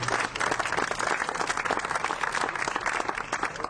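A small group of people applauding: many hand claps overlapping in a steady, dense patter.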